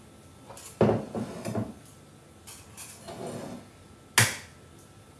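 Kitchen handling sounds: a ceramic mixing bowl set down on a wooden countertop with a thud about half a second in, followed by a few light knocks and a single sharp click about four seconds later.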